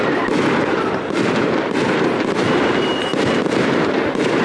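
Aerial fireworks display: a dense, continuous crackle of many small pops from bursting shells, with sharper bangs scattered among them.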